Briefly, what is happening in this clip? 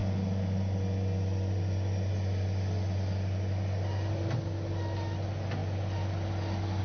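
A New Holland L665 Turbo skid steer's turbo diesel engine running steadily under load.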